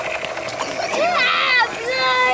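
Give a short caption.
Firework fountain spraying sparks.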